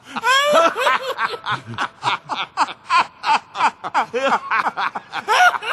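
Several men laughing together in a quick run of short chuckles at overlapping pitches.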